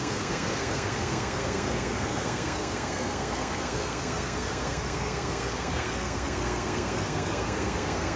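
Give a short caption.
Tunnel car wash at work: MCWW Crossover foam wrap brushes and lower rocker brushes spinning against a car amid water spray and machinery running, a steady wash of noise that grows gradually louder. A few sharp knocks sound along the way.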